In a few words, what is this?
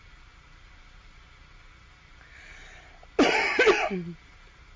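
cough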